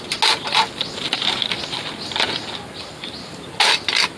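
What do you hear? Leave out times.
Irregular clicks and clatter of hands handling camp gear.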